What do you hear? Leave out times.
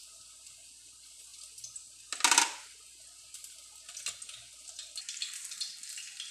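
Battered banana fritters frying in hot oil in a wok: a steady sizzle and crackle.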